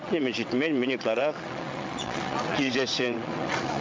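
Steady low hum of road-paving machinery running close by, heard under a man's speech.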